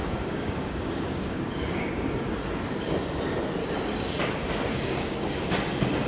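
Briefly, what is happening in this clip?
An R142 subway train pulling into an underground station: a steady loud rumble of steel wheels on rail with high-pitched wheel squeal and repeated clicks as the wheels cross rail joints.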